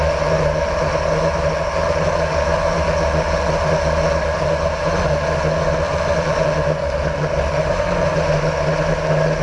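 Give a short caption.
Electric motors and propellers of a hovering multirotor drone, a steady hum heard from the camera on board.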